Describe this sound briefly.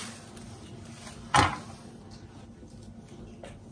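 Kitchen handling sounds.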